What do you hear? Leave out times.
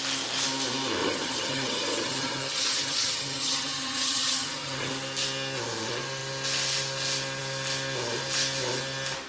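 Electric arc welding with a Castolin Eutectic welding machine.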